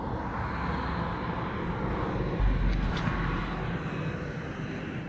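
A passing vehicle: a steady rush of engine and tyre noise with a low rumble, swelling toward the middle and easing off again.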